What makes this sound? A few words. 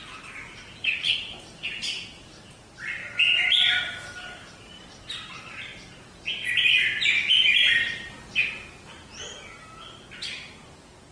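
bulbul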